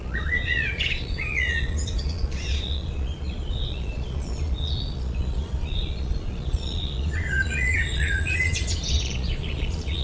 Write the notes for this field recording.
On a beautiful sunny morning, the Hurtières forest big calm was immediately seductive. This explains why a recorder was left alone, hanged on a beech branch. This quiet recording includes dominant songs of the eurasian blackcap, the short-toed treecreeper and the yellowhammer (tsi-tsi-tsi-tsi-tsi-tih-tuh). More discreet are the common chiffchaff, the common chaffinch, the dunnock, the blackbird. Unfortunately, there's also planes, but this place was like that. Par un beau matin ensoleillé, le grand calme de la forêt des Hurtières s'est immédiatement annoncé séduisant. C'est de la sorte qu'un enregistreur a été laissé seul, accroché à la branche d'un hêtre. Cet apaisant témoignage sonore comporte les chants dominants de la fauvette à tête noire, le grimpereau des jardins et le bruant jaune (tsi-tsi-tsi-tsi-tsi-tih-tuh). De manière plus discrète, on peut entendre le pouillot véloce, le pinson, l'accenteur mouchet, le merle.